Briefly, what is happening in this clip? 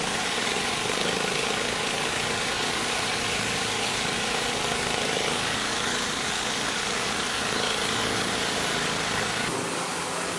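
High-pressure water jets from a wheeled rotating undercarriage washer (Mosmatic Hurricane) spraying hard against a car's underside and the pavement: a loud, steady hiss with a pump or motor running beneath. The tone changes abruptly several times.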